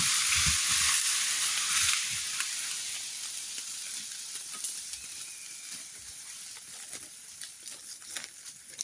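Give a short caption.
A felled hardwood tree crashing down through the forest canopy.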